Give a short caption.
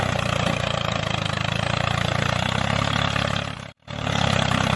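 Tractor engine running steadily with an even low chug.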